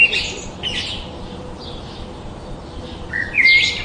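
Birds calling: quick warbling whistles and chirps, one cluster at the start and a louder one about three and a half seconds in, with fainter calls between.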